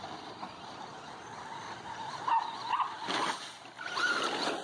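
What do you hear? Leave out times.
Yorkshire terriers barking and yipping excitedly in repeated short bursts while chasing a remote-control car.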